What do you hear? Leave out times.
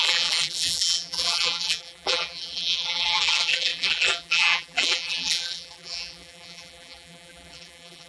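Scissors cutting through doubled card-sheet paper along a drawn pattern.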